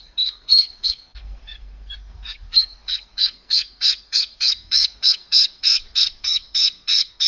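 Indian Runner duckling peeping, short high calls repeated about three times a second while it is held on its back for vent sexing. The calls break off briefly about one and a half seconds in, then come back louder and keep a steady pace.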